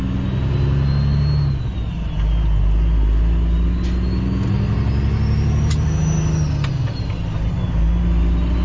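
Cummins ISX diesel engine of a 2008 Kenworth W900L running under load as the truck drives, heard from inside the cab. The engine note dips briefly about one and a half seconds in and again about six and a half seconds in. A faint high whistle slowly rises and falls over it.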